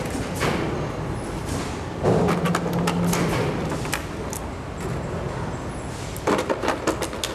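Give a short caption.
Two-wheel self-balancing scooter (hoverboard) thrown and dropped onto concrete, its shell and wheels banging and clattering in quick runs of knocks as it tumbles and skids: a drop-durability test.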